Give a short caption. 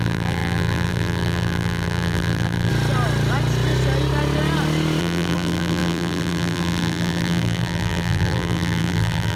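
A 110cc quad's small single-cylinder engine running under way, its pitch rising and falling with the throttle.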